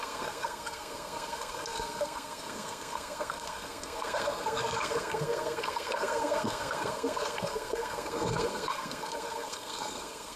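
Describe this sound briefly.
Underwater sound picked up by a snorkeller's camera: a muffled, even water noise sprinkled with many short clicks and crackles.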